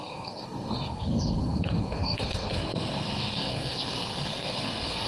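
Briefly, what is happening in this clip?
Outdoor city street ambience.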